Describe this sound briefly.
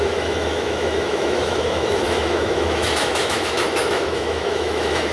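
R211 subway train running through the tunnel, heard from inside the car.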